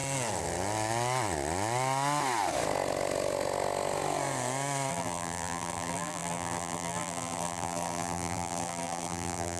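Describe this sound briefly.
Two-stroke gas chainsaw sawing a horizontal cut into the base of a thick tree trunk.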